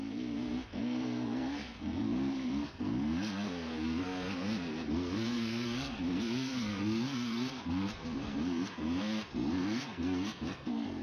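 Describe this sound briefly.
Enduro motorcycle engine revving hard in repeated bursts of throttle, its pitch rising and falling with each burst and dipping briefly between them, as it claws up a steep slope of loose leaves.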